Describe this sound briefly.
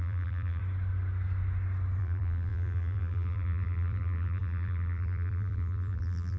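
Steady low outdoor rumble with no clear source.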